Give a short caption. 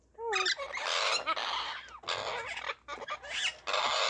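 Amazon parrots, a mealy amazon and a red-lored amazon, giving loud, harsh squawks.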